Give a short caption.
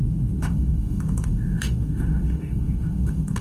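Scattered small plastic clicks and taps from fingers handling a car cigarette-lighter USB adapter and working a USB cable's plug in its socket.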